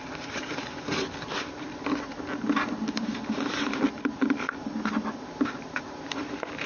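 Thin box cardboard being folded and creased by hand, giving irregular crinkling, scraping and clicking, over a steady low hum.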